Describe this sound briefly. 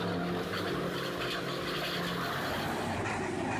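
Heavy wood-processing machine running steadily: a low engine hum with a dense grinding noise over it.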